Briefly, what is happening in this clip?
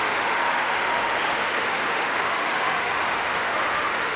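Large crowd applauding steadily.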